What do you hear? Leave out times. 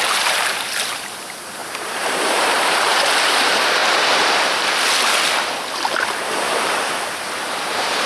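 Black Sea surf.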